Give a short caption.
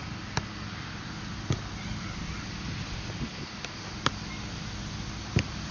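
Soccer ball being touched and bounced on grass by a player's feet: a handful of sharp, irregularly spaced taps.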